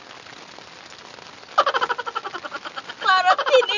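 Girls laughing and squealing, a sudden burst of rapid, pulsing high-pitched laughter starting about halfway through and rising into loud squeals near the end. Before it there is only a faint steady hiss.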